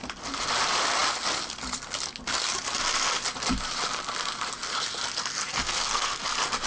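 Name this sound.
packaging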